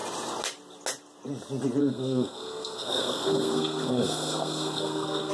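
Two sharp finger snaps about half a second apart, then a man humming in short phrases.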